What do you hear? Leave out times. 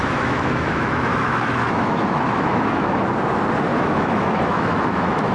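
City street traffic noise.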